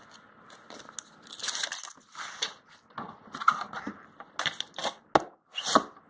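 Thermal-paper photo label being handled and flexed, giving irregular rustling and crinkling with a few sharp crackles, the loudest near the end.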